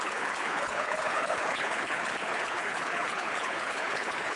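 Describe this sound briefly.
A large audience applauding, a dense steady clatter of many hands clapping at once.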